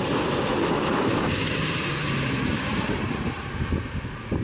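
Twin-engine turboprop airliner passing low overhead on its landing approach: its engines and propellers are loud at first, with a faint high whine, and then fade steadily from about one and a half seconds in as it moves away.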